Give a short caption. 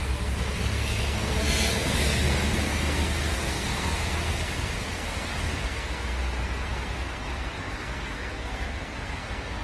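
City street traffic.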